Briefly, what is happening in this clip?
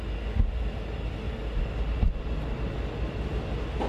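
V/Line locomotive-hauled passenger train pulling out.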